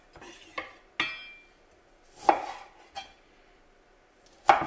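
Chef's knife slicing through a lime and knocking down onto a wooden cutting board: about six sharp knocks spread unevenly, the loudest near the end, one followed by a brief metallic ring.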